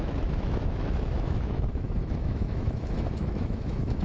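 Wind buffeting the onboard microphone of an engineless billy kart coasting down a dirt road, over a steady rumble of its wheels on the dirt with small knocks and rattles from the bumps.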